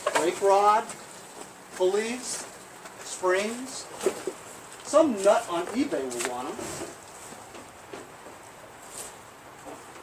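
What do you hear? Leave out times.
A person's voice making about six short wordless sounds, with a few sharp knocks in between.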